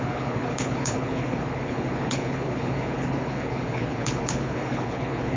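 Sulphur-crested cockatoo chewing at something with its beak: five sharp clicks, two close pairs and one single, over a steady low hum.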